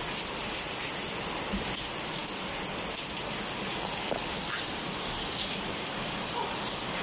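Steady rain falling: an even hiss, with a few single louder drops ticking close by.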